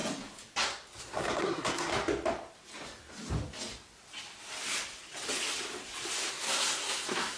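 Clatter, knocks and rustling of household items being handled and put away, with cupboard doors knocking shut and a low thump a little under three and a half seconds in.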